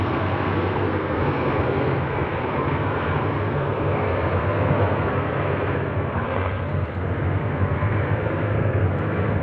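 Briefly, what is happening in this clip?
Massed piston V12 engines of a formation of Spitfires and Hurricanes flying over, giving a dense, steady propeller drone.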